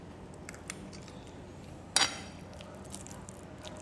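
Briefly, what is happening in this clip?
Steady outdoor background with a few sharp clicks or clinks.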